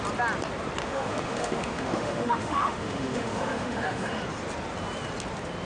Cais da Estiva, Porto, Portugal - Cais da Estiva, Porto, turistas
Turistas no Cais da Estiva, Ribeira, Portugal. Mapa Sonoro do rio Douro. Singing in Ribeira, Porto. Douro River Sound Map
28 August 2011